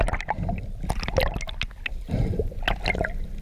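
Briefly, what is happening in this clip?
Underwater sound through a GoPro dive housing: water gurgling and sloshing against the housing, with many irregular sharp clicks and knocks and a few louder swells.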